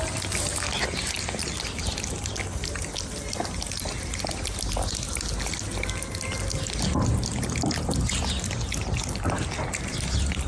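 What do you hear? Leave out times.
Stray cats chewing and smacking on wet cat food eaten from plastic trays close by, with many small clicks.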